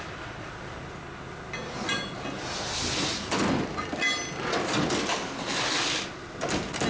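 Steel plate-lifting clamps and crane chains dragged across and hooked onto a steel plate in a truck bed: metal scraping and clanking, with short ringing clinks, starting about one and a half seconds in.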